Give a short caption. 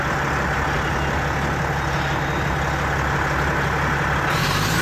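The Detroit Diesel Series 60 inline-six of an American LaFrance Eagle aerial tower truck running steadily at idle, powering the aerial during a ladder test.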